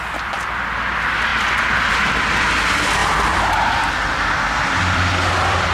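Noise of a passing vehicle swelling over a few seconds and slowly easing off, with a single sharp click about half a second in.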